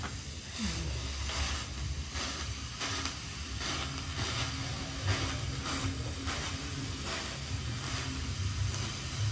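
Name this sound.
iron soleplate wiping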